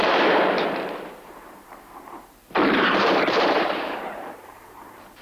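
Automatic gunfire from a film shootout: a volley that dies away in the first second and a half, then a second volley that starts suddenly a little under three seconds in and fades over about two seconds, with one more short crack near the end.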